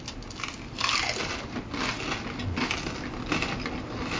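Crisp crackers being bitten and chewed by two people, a run of irregular crunches.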